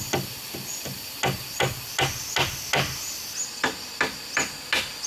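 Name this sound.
hammering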